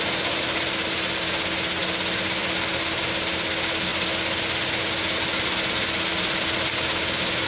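An engine running steadily: an even drone with a constant low hum that doesn't change.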